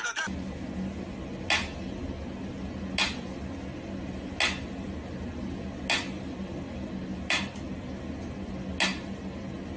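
Mechanical pendulum metronome ticking slowly and evenly, about one sharp tick every second and a half, over a low steady hum.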